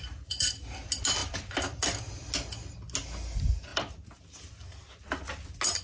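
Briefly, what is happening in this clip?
Irregular metallic clicks, taps and clinks of spanners working the flare nuts on air-conditioner copper pipes as the joints are fitted and tightened, some with a short ringing.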